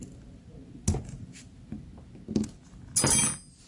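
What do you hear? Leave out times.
Scattered small metal clicks and taps from a Master Pro Series padlock's brass core being handled with tweezers and a plug follower while it is taken apart.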